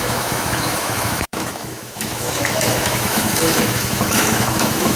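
Chakli deep-frying in hot oil with a faint steady sizzle. In the second half come several light clicks of a wire skimmer against the steel kadai as the fried chakli are turned and lifted. The sound drops out for an instant about one and a half seconds in.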